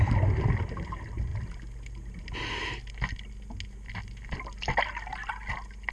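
A scuba diver breathing underwater: a burst of exhaled bubbles gurgling for about the first second and a half, a short hiss of an inhaled breath through the regulator near the middle, and scattered clicks and knocks after it.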